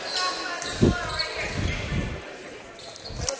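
A volleyball bounced a few times on a hardwood gym floor before a serve, dull thuds in a large hall, the clearest about half a second in.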